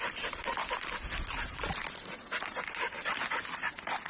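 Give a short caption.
A dog panting, with scattered short crackles and clicks.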